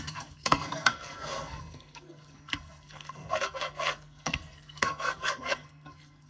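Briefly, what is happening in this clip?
A spoon stirring chicken bhuna in a cooking pot.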